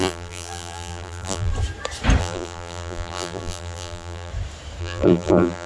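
Hand brushing and scraping ground walnuts out of a wooden bowl, a soft rubbing on the wood with scattered light clicks. Near the end come two sharp knocks about a third of a second apart, the loudest sounds.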